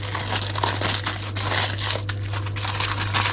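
Foil inner wrapper of a chocolate bar being peeled open and crinkled by hand, an irregular run of crackles and rustles, over a steady low hum.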